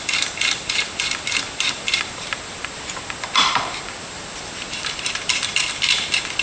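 Small irregular metal clicks and ticks as a castle nut and fat washer are threaded by hand onto the pivot bolt of an RV-7 control column assembly, with one louder click about halfway through.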